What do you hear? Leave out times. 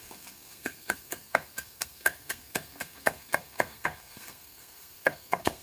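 A few scattered sharp knocks.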